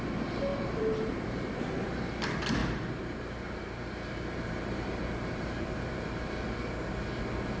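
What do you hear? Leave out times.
Idling R143 subway train at a station.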